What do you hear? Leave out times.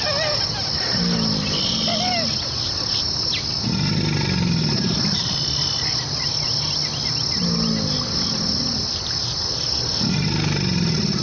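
American alligator bellowing.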